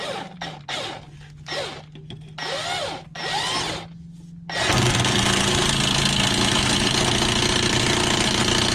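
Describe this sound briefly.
Power tool driving the bolt of a tailpipe expander in several bursts, spinning up and winding down, as the exhaust pipe end is flared out.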